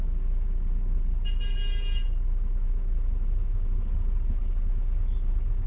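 Volvo B9R coach's rear-mounted diesel engine running steadily, heard as a low rumble from the driver's cab. About one and a half seconds in, a horn sounds once briefly, and near the end there is a short hiss.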